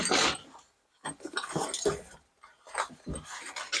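Short, irregular rustles and soft knocks from a fabric tool roll of screwdriver bits being handled and rolled up. The loudest rustle comes in the first half second, with fainter ones spread through the rest.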